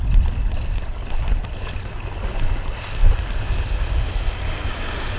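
Wind buffeting the microphone in uneven gusts over the hiss of small waves washing up the beach.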